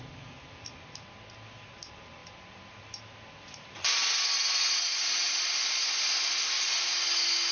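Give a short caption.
Electric drill in a drill stand boring into a plywood board.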